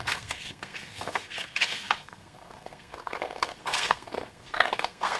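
Scissors snipping through a sheet of paper, in irregular runs of cuts with short pauses, along with the light rustle of the paper being handled.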